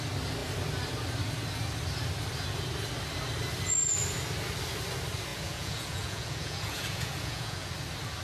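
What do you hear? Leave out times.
Street ambience: a steady low rumble of passing traffic with background voices.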